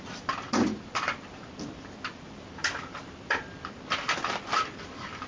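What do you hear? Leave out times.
Plastic toy guns clicking and knocking as they are handled: a dozen or so light, irregular clicks.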